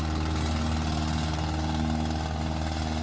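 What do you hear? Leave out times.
Engine of a small tracked rice carrier, loaded with sacks, labouring through deep mud.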